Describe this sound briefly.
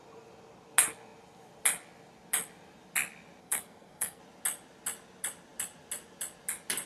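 A ping-pong ball bouncing on a hard vinyl floor: sharp clicks.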